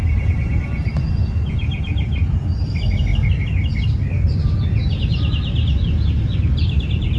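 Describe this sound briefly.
Outdoor ambience.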